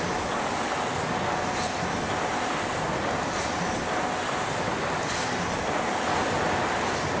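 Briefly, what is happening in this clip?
J & E Wood triple-expansion four-cylinder mill steam engine running.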